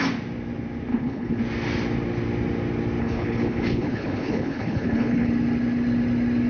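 Crane truck's engine running steadily with a low hum that gets louder about five seconds in, with a few light metal clanks of chains being handled.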